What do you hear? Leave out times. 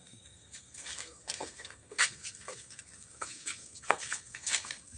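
Pressure-washer water spattering onto a car and wet ground, heard as irregular sharp crackles and spatters.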